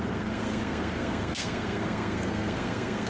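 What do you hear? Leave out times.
Late-1930s Emerson Silver Swan table fan running: a steady rush of air from the blades over a low motor hum.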